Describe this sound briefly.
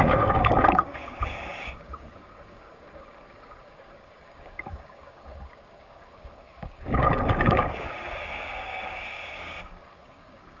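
Scuba diver's regulator underwater.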